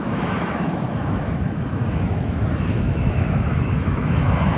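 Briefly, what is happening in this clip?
F-35B's F135 jet engine and shaft-driven lift fan running as the jet comes in and hovers.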